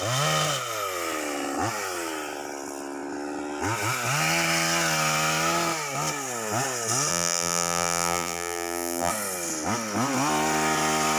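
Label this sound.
chainsaw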